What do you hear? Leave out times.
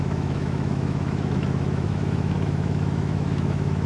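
Small engine of a ride-on miniature railroad train running at a steady pitch as the train rolls along the track, with scattered light clicks and rattles.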